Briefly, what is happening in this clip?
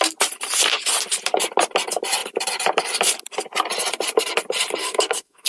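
Felt-tip markers scratching across construction paper in quick back-and-forth strokes, in several spells of drawing with quieter pauses between.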